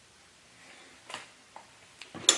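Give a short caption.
Metal clinks and rattles from hands and a wrench working a chainsaw's bar and chain while the chain tension is set.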